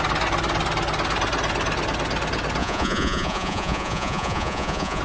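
Tractor engine running steadily with a fast low pulsing beat, with a brief high beep about three seconds in.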